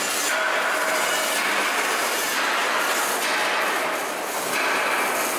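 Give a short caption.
Metalworking noise.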